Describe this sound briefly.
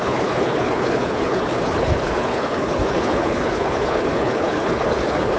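Shallow mountain river running over and around rocks, a steady rushing and babbling of water.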